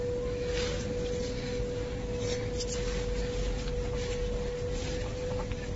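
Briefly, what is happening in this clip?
A faint, steady single-pitched tone, mid-high like a hum or whine, over low background rumble.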